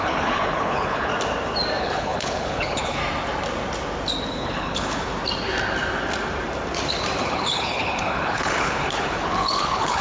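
Badminton rally: repeated sharp racket strikes on the shuttlecock, with short high squeaks of shoes on the court floor and a murmur of voices behind.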